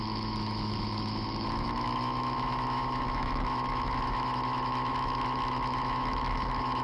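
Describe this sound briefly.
Peugeot Jetforce Compressor scooter's supercharged engine running at steady high revs under way, a loud steady drone.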